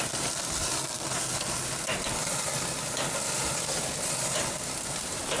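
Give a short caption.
Ribeye steaks sizzling on a hot charcoal grill grate, a steady hiss with frequent sharp crackles and pops as flames flare under the meat.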